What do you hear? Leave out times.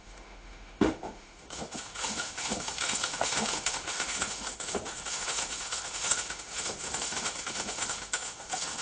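Wire whisk beating cookie batter (butter, sugar, eggs and vanilla) in a stainless steel bowl.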